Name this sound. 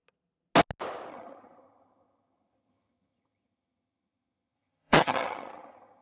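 rifle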